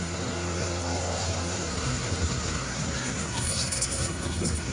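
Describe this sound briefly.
A motor vehicle engine running.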